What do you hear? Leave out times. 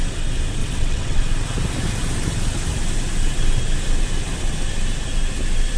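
Steady, uneven wind rumble on the microphone of a camera riding along a road, mixed with road and traffic noise.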